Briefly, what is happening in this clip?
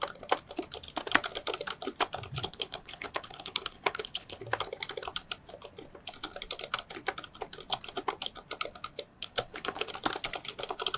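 Fast, continuous touch-typing on a Waycos Thinkway Toche RGB full-size mechanical keyboard with Cherry MX Silent Red switches and thick sound-damping foam inside. It is a dense patter of keystrokes, broken by a few short pauses between bursts.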